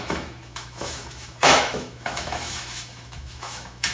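Rigid vinyl-and-limestone floor plank being worked into its click-lock joint by hand: a few light knocks and one sharp, loud snap about one and a half seconds in.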